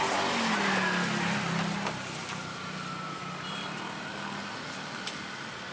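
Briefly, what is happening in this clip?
A motor vehicle engine passing.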